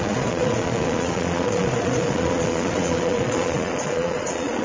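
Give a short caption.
Corrugated box turn conveyor prefeeder machine running steadily.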